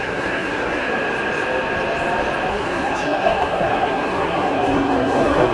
Sanchong District, New Taipei City - MRT Luzhou-Orange Line
Riding the MRT Luzhou/Orange Line (Sanhe Jr. High School Station to Minquan W. Road Station). Stereo mics (Audiotalaia-Primo ECM 172), recorded via Olympus LS-10.
New Taipei City, Taiwan, 30 November 2019